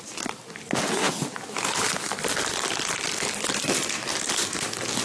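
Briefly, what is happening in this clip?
A magazine's mail packaging being torn open and handled.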